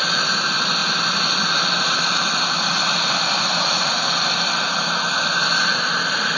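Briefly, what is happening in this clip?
Jakadofsky gas turbine of a Len Mount Scout scale radio-controlled helicopter running with a steady high whine and rush, mixed with the rotor, slowly fading as the helicopter flies away.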